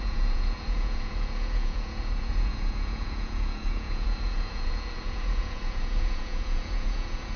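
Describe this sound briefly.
Can-Am Outlander ATV engine running steadily while riding along a gravel trail.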